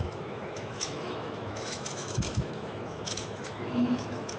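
Small steel kitchen knife shaving the green skin off a strip of watermelon rind: faint, irregular crisp scraping and snipping strokes, with two soft knocks about two seconds in.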